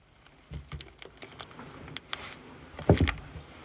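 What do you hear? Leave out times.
Handling noise: a scatter of light taps and clicks.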